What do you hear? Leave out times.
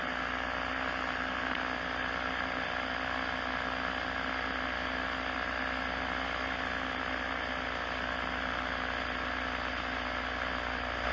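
Paramotor engine and propeller running steadily in flight.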